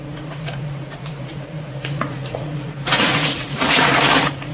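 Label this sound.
plastic bag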